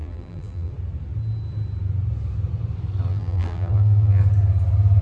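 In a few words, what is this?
engine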